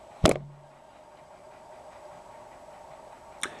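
A pause in a man's talk: a sharp mouth click with a brief low hum of his voice about half a second in, and another lip click just before he speaks again, over a faint steady room hum.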